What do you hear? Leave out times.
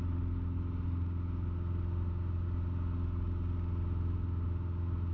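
Light aircraft's piston engine and propeller droning steadily inside the cockpit during the climb after takeoff, with a deep, even hum and no change in power.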